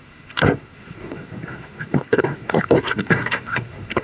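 Metal spoon knocking and scraping against an enamel bowl while stirring flour into a sticky batter: one sharp knock about half a second in, then a run of quick clinks and scrapes that is loudest near the end.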